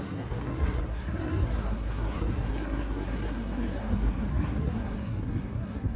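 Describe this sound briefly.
Fairey Swordfish biplane's Bristol Pegasus nine-cylinder radial engine running as the aircraft flies past.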